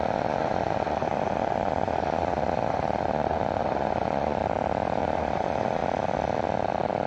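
Steady drone of an ultralight aircraft's engine and propeller, heard on board in flight, holding an even pitch and level throughout.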